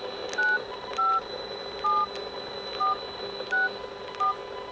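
Flip phone keypad sending six short DTMF touch-tones, one per key press, spread over about four seconds: digits of an access code being entered on a call.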